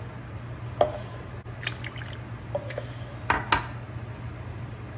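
Water poured into a pan of rice and tomato broth, then several sharp knocks of a ladle against the pan as the liquid is stirred, over a steady low hum.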